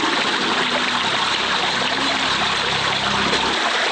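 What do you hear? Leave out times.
Steady rushing of a shallow stream.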